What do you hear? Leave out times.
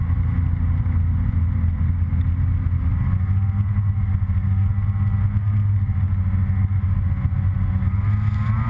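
Snowmobile engine running at trail speed, heard from on the moving sled. Its pitch rises and falls as the throttle changes.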